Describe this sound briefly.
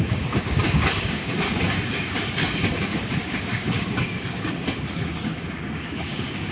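Passenger coaches of a Pakistan Railways express train running through the station without stopping, their wheels clattering over the rail joints in an irregular clickety-clack over a steady rumble.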